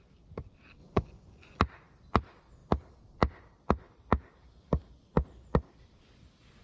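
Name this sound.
wooden mallet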